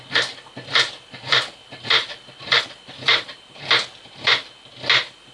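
Kitchen knife chopping a carrot on a wooden chopping board, the blade knocking the board in an even rhythm of a little under two chops a second.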